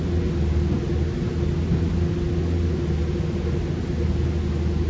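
Diesel engine of a Caterpillar 305.5E2 mini excavator running steadily, a low even hum with no breaks.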